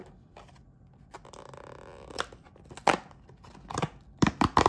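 Plastic snack packaging being opened: a short tearing rustle about one and a half seconds in, then a series of sharp crinkles and crackles that grow denser and loudest near the end.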